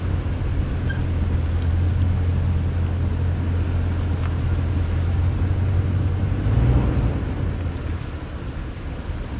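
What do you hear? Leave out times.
2018 Toyota Tundra's V8 engine running at low speed on a dirt trail, its low drone swelling and easing off several times as the throttle is worked, over a steady hiss of tyre and wind noise.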